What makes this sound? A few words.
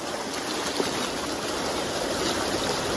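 stream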